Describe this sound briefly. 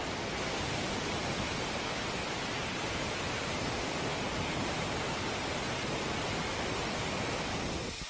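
Bosch GWS 7-100 angle grinder running at full speed with no load, a loud steady whir. Its motor sounds strong again after the armature and carbon brushes were serviced.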